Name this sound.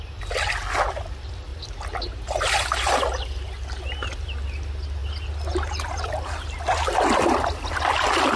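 wading in water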